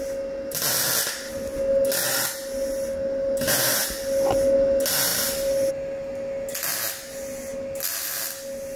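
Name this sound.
MIG welder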